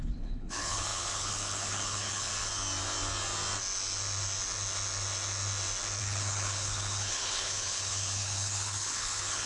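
Angle grinder starting abruptly about half a second in and then running steadily, loud, as it grinds old paint and rust off the steel roof of a narrowboat.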